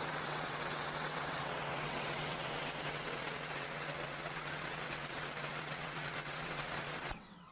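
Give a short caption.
Sun Joe SPX3000 electric pressure washer spraying through a 40-degree nozzle: the loud hiss of the water jet over a steady hum from the motor and pump.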